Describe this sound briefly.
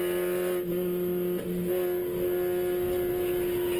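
Toyota Starlet race car's engine running hard at high revs, heard from inside the cabin.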